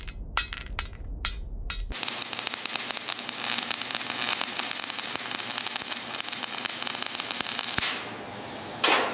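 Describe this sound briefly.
A steel bolt rattling on a concrete floor, a quick run of bright metallic clinks over a low rumble.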